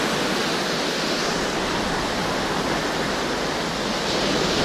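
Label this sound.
ocean waves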